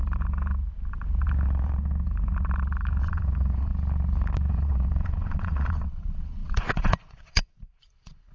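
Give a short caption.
Wind buffeting the camera microphone on an open boat.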